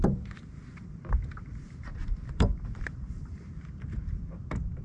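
Scattered knocks and thumps on a bass boat's front deck as gear and footsteps move about, the loudest two about a quarter second in and about two and a half seconds in, over a steady low rumble.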